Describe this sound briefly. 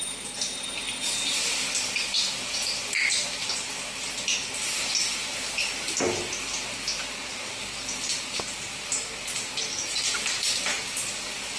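Batter-coated green chillies (mirchi bajji) deep-frying in a kadai of hot oil.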